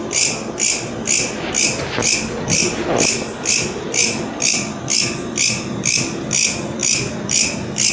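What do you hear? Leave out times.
Katydid (bush cricket) singing.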